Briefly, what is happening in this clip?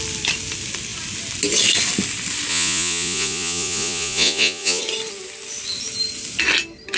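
Stir-fried amaranth leaves sizzling in a kadai, with a spatula scraping and knocking against the pan.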